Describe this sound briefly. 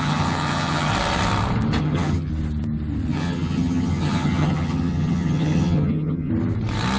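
A Toyota Camry demolition derby car's engine, heard from inside the gutted cabin, revving up and down as the car manoeuvres.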